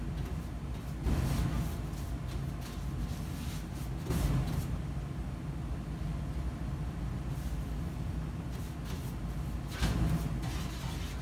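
Paintbrush working latex paint onto a plywood box and dipping into a paint can: a few short brushing scrapes, about four in all, over a steady low hum.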